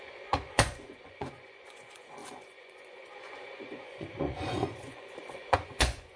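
Chef's knife knocking on a plastic cutting board while garlic cloves are worked: a handful of sharp knocks, the loudest about half a second in and several more near the end, with soft rubbing and scraping in between.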